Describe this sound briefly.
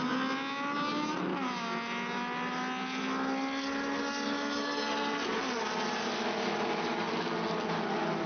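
A pack of mini stock race cars' four-cylinder engines accelerating.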